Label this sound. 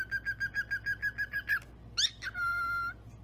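cockatiel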